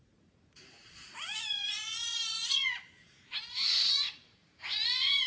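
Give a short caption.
Domestic cat meowing over and over.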